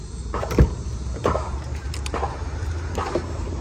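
Car door being opened: a sharp click of the handle and latch about a second in, then a few softer knocks, over a steady low rumble.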